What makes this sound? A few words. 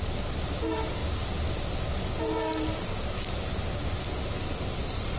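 train horn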